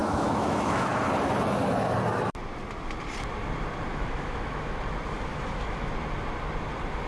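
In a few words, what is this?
vehicle cabin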